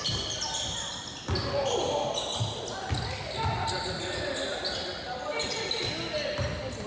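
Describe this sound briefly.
A basketball dribbling and bouncing on a hardwood gym floor during a game, with voices of players and spectators throughout, echoing in a large hall.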